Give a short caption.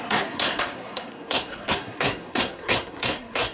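Hand hammer striking a steel pin held upright in a metal die, making a hinge by hand: a few scattered blows.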